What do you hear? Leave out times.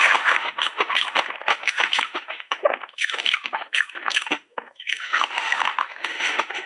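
Crunching and crackling of hard frozen flavoured ice, broken up by gloved hands and chewed in big bites, as a dense, fast run of crunches.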